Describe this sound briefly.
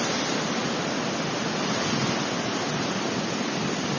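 Steady rush of water pouring from a dam outlet and over rapids in the river below, a constant even hiss without pauses.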